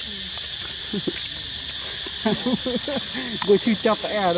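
Steady high-pitched drone of insects. From about halfway, people's voices are heard talking in the background.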